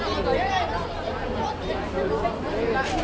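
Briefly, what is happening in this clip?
Crowd of bystanders talking over one another in an unbroken babble, with a steady low hum underneath.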